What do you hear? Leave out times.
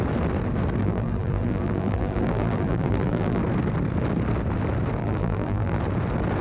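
BMW R 1200 GS Adventure's boxer twin accelerating hard.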